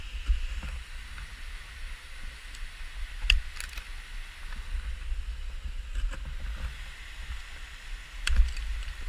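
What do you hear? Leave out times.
Ice axes being swung into frozen waterfall ice.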